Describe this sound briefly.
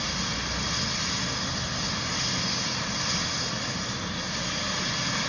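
Turbine helicopter warming up on the ground after engine start: a steady turbine whine with the main rotor turning, holding the same pitch and level throughout.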